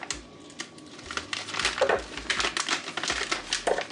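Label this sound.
blender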